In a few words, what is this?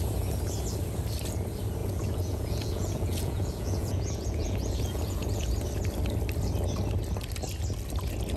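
pouring water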